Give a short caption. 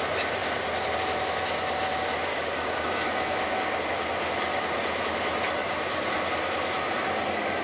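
Algoma Central F-unit diesel locomotive running at idle inside an engine house: a steady, loud machinery drone with a thin, constant high whine over it.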